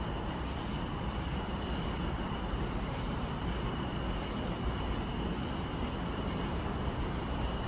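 Crickets chirping in a steady chorus, with a high, evenly pulsing trill.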